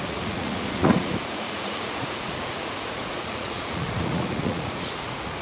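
Wind rumbling on the camera microphone, a steady hiss with low gusts about a second in and again around four seconds in.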